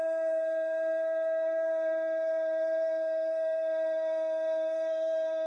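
A single man's voice over the loudspeakers holding one long, steady, loud note, the drawn-out call of a religious slogan (nara).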